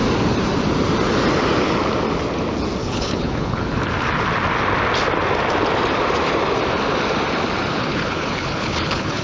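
Ocean surf breaking and washing up a pebble beach, with wind on the microphone; a wave washes in more loudly near the middle.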